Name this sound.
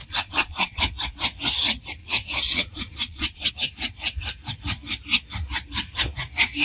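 steam locomotive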